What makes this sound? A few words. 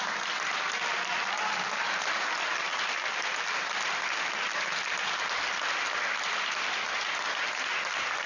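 audience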